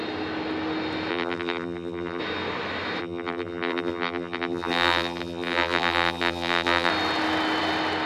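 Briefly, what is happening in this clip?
Airbus A300-600ST Beluga's turbofan jet engines running at taxi power.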